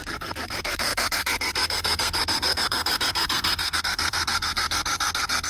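Spirit box (ghost box) radio sweeping through stations: hissing static chopped into rapid, even pulses several times a second, with brief snatches of shifting tone.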